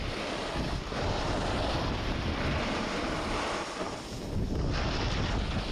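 A snowboard's edges hissing and scraping over groomed snow, with wind rumbling on the microphone. The scrape swells about half a second in and again around four and a half seconds in, with a brief lull between.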